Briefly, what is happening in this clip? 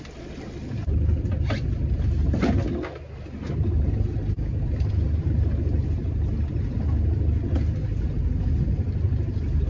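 A small fishing boat's engine running under way, its level easing off and picking up again a few times, with several sharp knocks.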